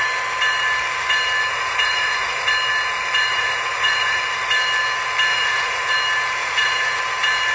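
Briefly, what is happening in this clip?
Sound system of an MTH HO-scale GE ES44AC model diesel locomotive playing a steady diesel engine sound.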